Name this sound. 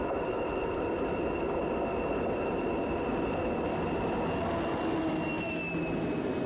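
freight train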